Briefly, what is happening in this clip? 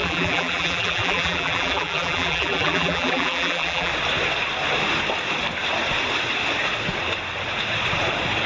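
Cave stream running through a rock passage.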